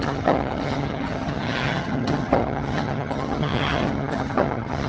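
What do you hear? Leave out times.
Paper-core (cardboard tube) cutting machine running.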